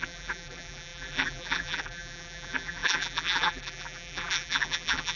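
Irregular bursts of sharp clicks, ticks and light knocks, heard underwater through a camera housing mounted on a fluke rig as the bucktail jig and teasers are worked over sandy bottom, with a faint steady whine behind them. The clicks come in four clusters, the loudest a little over two and a half seconds in.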